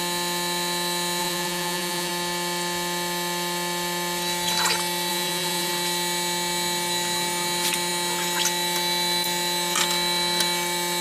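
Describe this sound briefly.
Hot air rework station and board preheater running: a steady electrical hum with a whine of several fixed pitches.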